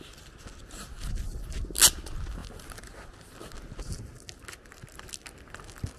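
A thin plastic bag crinkling and rustling in the hand close to the microphone, with scattered crackles and one sharp, loud crackle about one and a half seconds in.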